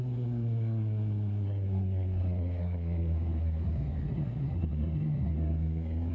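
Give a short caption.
Kawasaki Z1000SX inline-four engine under way, with a rush of wind and road noise.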